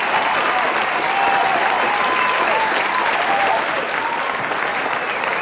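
Audience applauding steadily, a dense run of clapping with faint voices over it.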